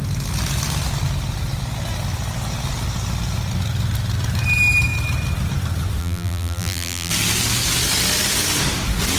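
Hot rod car engine running with a steady deep rumble, revved briefly about three quarters of the way in and again just before the end.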